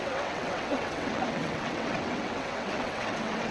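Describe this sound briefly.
Heavy tropical-storm rain falling in a steady hiss, with gusting wind rumbling underneath.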